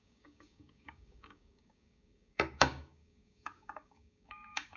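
Brondi retro push-button telephone off the hook: a steady low dial tone hums under a few light plastic clicks. About two and a half seconds in come two loud clacks. Then buttons are pressed, each press a click with a short beep, and the dial tone stops at the first beep.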